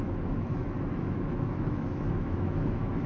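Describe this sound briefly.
Steady engine and road noise inside the cabin of a moving car.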